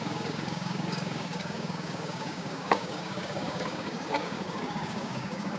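An engine running steadily at idle, a low even hum, with one sharp click about two and a half seconds in.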